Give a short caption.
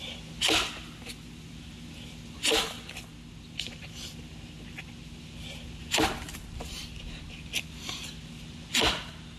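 Council Tool Boy's axe, Dayton pattern with a 2.25 lb head on a 28-inch handle, chopping into a box elder log.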